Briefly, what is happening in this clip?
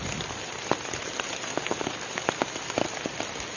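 Steady rain falling on forest foliage, with many separate drops heard close by and a steady high hiss above it.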